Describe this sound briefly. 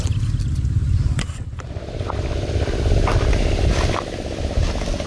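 A motor engine running steadily.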